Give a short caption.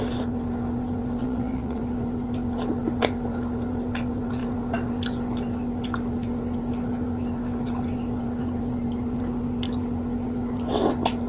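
Close-miked eating: chewing and mouth sounds from a mukbang meal of rice and fried tilapia, with a few sharp clicks as a wooden spoon scoops from the dishes, over a steady low hum.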